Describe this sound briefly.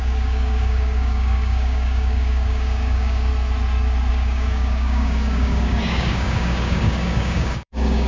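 Steady low mechanical hum.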